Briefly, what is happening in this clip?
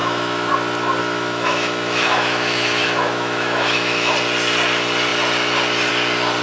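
Hot air rework station handpiece blowing steadily: a constant motor hum with a rush of hot air, playing over a phone's touch-screen glass to soften its adhesive.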